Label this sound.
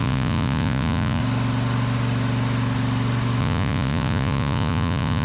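lawn tractor engine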